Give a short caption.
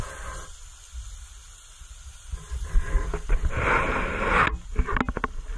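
Sliced pork belly sizzling on a hot grill pan.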